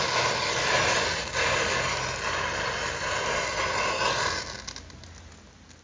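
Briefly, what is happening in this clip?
Hundreds of matchsticks burning together, a steady hiss and crackle of flame.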